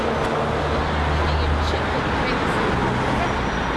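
Road traffic on a busy street: a heavy lorry passing close by with a low, steady engine drone over the general noise of cars and buses, the drone easing off about halfway through.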